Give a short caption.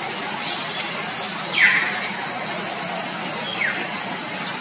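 Forest bird calls.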